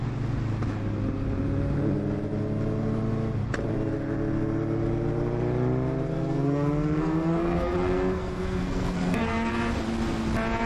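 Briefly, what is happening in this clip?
Kawasaki Z900's inline-four engine pulling through the gears: its pitch climbs steadily, drops at each upshift and climbs again, several times over, under a steady rush of wind noise.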